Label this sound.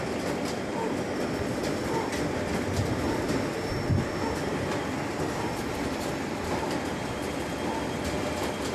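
printer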